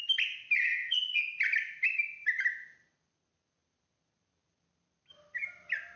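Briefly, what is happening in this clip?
Yellow-vented bulbul (trucukan) singing: loud, clear runs of quick bubbling notes, in four bouts separated by short pauses.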